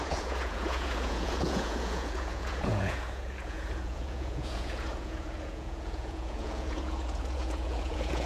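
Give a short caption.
Small sea waves washing and splashing among the boulders at the foot of a seawall, a steady wash, with wind rumbling on the microphone.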